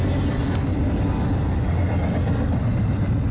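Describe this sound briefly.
Double-stack intermodal container train passing close by: a loud, steady rumble of well cars rolling over the rails, heaviest in the bass.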